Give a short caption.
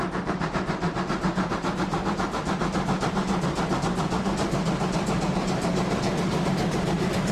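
Class 01 two-cylinder Pacific steam locomotive 01 2066 working hard up a steep gradient, its exhaust beating fast and steadily and growing louder as it approaches.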